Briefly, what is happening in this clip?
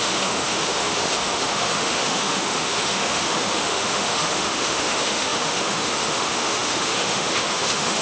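Steady hiss of rain at an even level, with no pitch or rhythm and an occasional faint tick.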